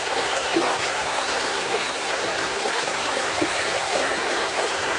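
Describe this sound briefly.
Steady, even noise of running water.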